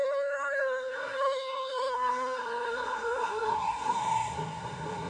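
Fire truck siren wailing, one long tone falling slowly in pitch, loud. A low engine rumble comes up about three and a half seconds in as the ladder truck passes close.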